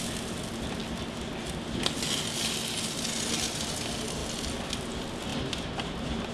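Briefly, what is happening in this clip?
Seafood sizzling on a flat steel griddle, a steady hiss that thins out as the pieces are lifted off, over a steady low hum.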